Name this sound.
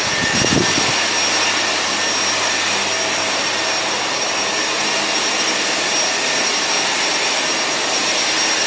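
air noise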